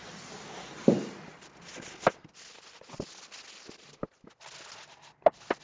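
Wooden cutting boards handled on a stone countertop: one heavy knock about a second in as a board is set down, then several sharper knocks and clicks as boards are lifted and moved. Faint rubbing of a cloth wiping excess oil off the wood runs between the knocks.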